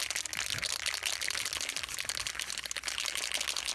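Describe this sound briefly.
Two aerosol spray paint cans shaken at once, the mixing balls inside rattling in a fast, continuous clatter to mix the paint before spraying.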